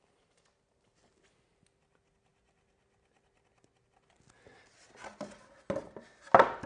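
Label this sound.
wooden board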